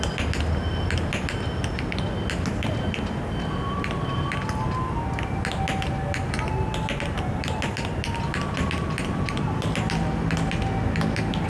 四號公園, Zhonghe Dist., New Taipei City - Exercise tap
Exercise tap, in the Park, Sony ECM-MS907, Sony Hi-MD MZ-RH1
New Taipei City, Taiwan, 16 February 2012